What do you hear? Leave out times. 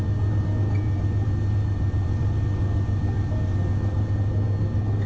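A Bell 407 helicopter in steady flight: the constant low drone of its four-blade rotor and Rolls-Royce 250 turboshaft, with faint steady high tones above it.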